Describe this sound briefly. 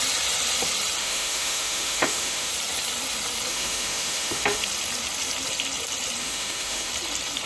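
Marinated chicken going into hot oil in a kadai.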